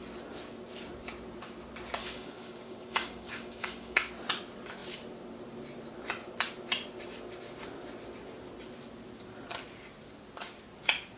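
White plastic spoon stirring a gritty coffee-ground and olive-oil scrub in a ceramic bowl, scraping and clicking against the bowl in irregular strokes that come quicker and more evenly near the end.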